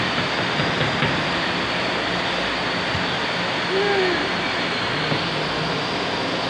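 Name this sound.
water turbine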